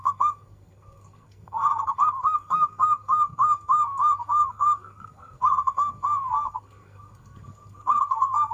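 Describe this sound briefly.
Zebra dove (perkutut) cooing.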